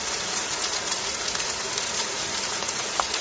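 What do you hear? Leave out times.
Small whole fish sizzling in their own fat and juices on aluminium foil in a hot pan: a steady frying hiss with scattered crackles and pops.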